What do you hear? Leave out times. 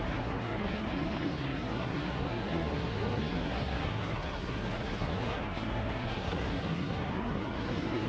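Heavy wind rush on the microphone of a motorcycle at track speed, with the Aprilia RS660's parallel-twin engine underneath, its pitch rising in several short runs as the bike pulls out of corners.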